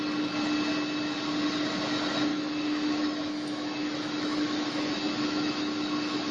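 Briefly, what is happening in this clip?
Power cable extrusion line running.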